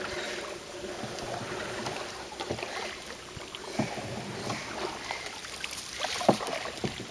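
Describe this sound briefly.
Water sloshing and lapping around a small boat drifting on a creek, with scattered hollow knocks against the hull.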